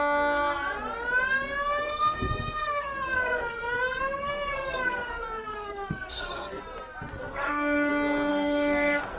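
Spectators' noisemakers at a football match: a steady horn blast, then a long siren-like wail that rises and falls in pitch twice over about six seconds, then another steady horn blast of about a second and a half.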